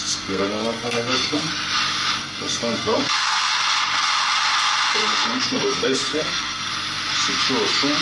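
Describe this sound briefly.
Audio-mode output of an ST-400 Cayman nonlinear junction detector.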